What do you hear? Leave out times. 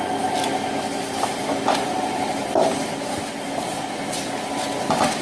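Bench scraper cutting through dough and knocking sharply on the board beneath, about eight short knocks at irregular intervals.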